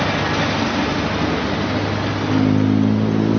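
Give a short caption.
City road traffic passing close by.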